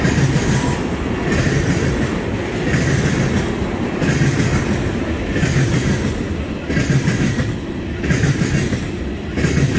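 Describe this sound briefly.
Freight train tank cars rolling past close by: a steady rumble of steel wheels on rail.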